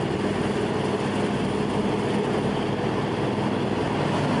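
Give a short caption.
Hovercraft engine running and driving its ducted six-blade propeller in a steady, loud drone, with the engine pitch drifting slightly up and down.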